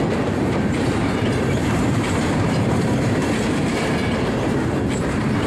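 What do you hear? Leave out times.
Double-stack intermodal well cars rolling past close by: a steady, loud rumble of steel wheels on rail, with occasional sharp clicks.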